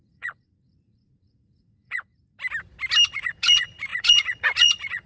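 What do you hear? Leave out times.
Grey francolins calling.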